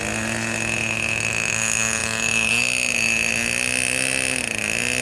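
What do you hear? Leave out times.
Radio-controlled model autogyro's motor and propeller running steadily in flight, the pitch dipping and rising again a few times as the throttle changes, with a thin high whine above it.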